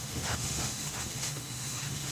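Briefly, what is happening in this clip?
Weimaraner sniffing with its nose in leafy weeds.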